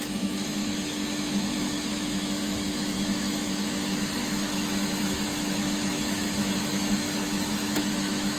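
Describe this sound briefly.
Vacuum running steadily with its hose down in a soot-clogged oil boiler flue, sucking out loosened soot.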